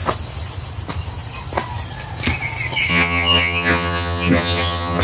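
Footsteps in sandals on a rocky dirt path, about one step every two-thirds of a second, growing louder as the walker comes close; the loudest step falls near the end. A steady drone of crickets sounds behind them.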